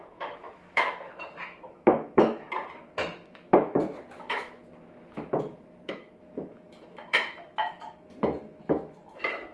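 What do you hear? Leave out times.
China plates and serving dishes clinking and knocking against each other and onto the table in quick, irregular strikes as a table is laid.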